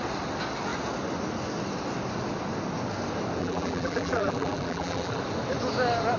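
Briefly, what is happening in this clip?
Steady, loud mechanical rumble of tea-factory processing machinery running, with a low hum underneath.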